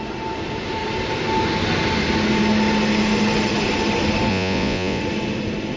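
A WAP7 electric locomotive and its passenger coaches passing close on the next track: a steady rush of wheels on rail with a steady whine from the locomotive, growing louder to a peak about halfway through and then easing a little.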